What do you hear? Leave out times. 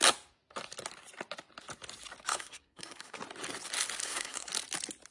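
Packaging being opened by hand: a cardboard shipping box torn open, with tape tearing and cardboard and plastic crinkling in long rustling stretches broken by short pauses.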